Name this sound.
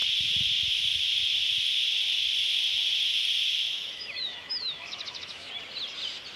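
insects, birds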